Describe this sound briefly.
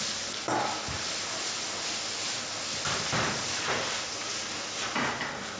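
Vegetables sizzling in a hot frying pan over a gas burner, a steady hiss. Four sharp knocks of pan or utensils come through it.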